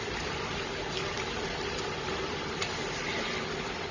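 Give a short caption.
Chicken pieces cooking in a nonstick pan as they are stirred with a silicone spatula: an even sizzling hiss over a steady low hum.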